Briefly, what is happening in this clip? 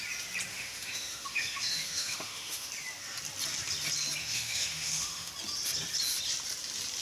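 Many short, high chirps and calls, with a few brief gliding squeaks and small clicks, over a faint low hum.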